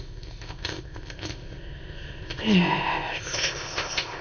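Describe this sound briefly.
Paper and cardstock pieces rustling and crinkling with small clicks as they are sorted through in a search for a die-cut word.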